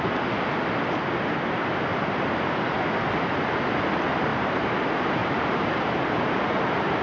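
Steady, even rush of the Yellowstone River's white water and falls in the canyon below.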